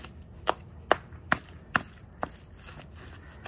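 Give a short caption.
Hammer striking a paper workbook lying on brick pavers.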